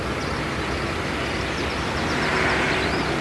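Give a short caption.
Distant jet engines of a Boeing 747-8F taxiing off the runway: a steady rumble with a constant whine.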